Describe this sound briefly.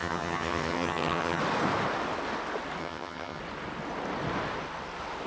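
Small waves surging and washing over rocks at the water's edge, swelling and ebbing, with wind buffeting the microphone.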